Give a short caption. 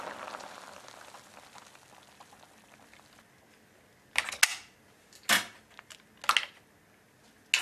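Mussels boiling hard in a stainless steel pot, a steady bubbling hiss.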